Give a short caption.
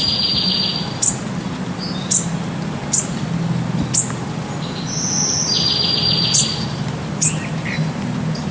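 Birds singing and chirping.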